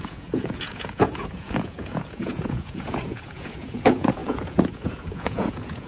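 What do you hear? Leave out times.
A group of sheep eating grain feed from a plastic tub: irregular crunching, clicks and knocks as they chew and push their muzzles against the tub.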